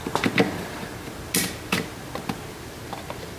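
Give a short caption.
Plastic retaining tabs clicking and snapping as a Volkswagen Jetta's master power window switch pack is pried out of its plastic bezel with a flat blade screwdriver. The clicks are sharp and come singly at irregular intervals, with light scraping of the tool on plastic between them.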